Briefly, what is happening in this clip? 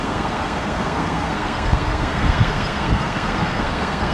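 Jet airliner engines running.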